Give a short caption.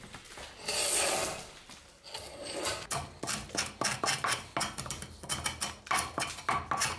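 A drawknife shaving wood.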